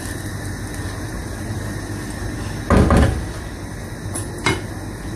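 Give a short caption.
Wooden spoon stirring a thin curry sauce in a wok, a low, quiet scraping and simmer.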